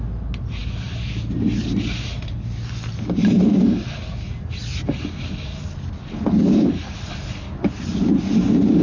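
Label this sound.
sewer camera cable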